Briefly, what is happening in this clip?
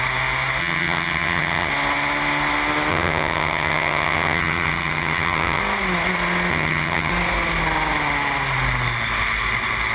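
Onboard sound of a Van Diemen Formula Renault race car's engine at speed.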